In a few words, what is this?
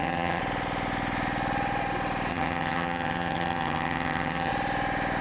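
boat engine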